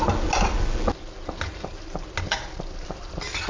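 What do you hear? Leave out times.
Sliced stink bean seeds frying gently with spices in a stainless steel wok over medium-low gas, giving many small crackling ticks, while a perforated steel spatula stirs and scrapes the pan a few times.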